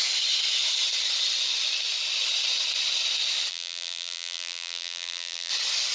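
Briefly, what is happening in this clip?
Steak searing in a hot nonstick frying pan: a steady, high-pitched sizzle of fat and juices spitting in the oil.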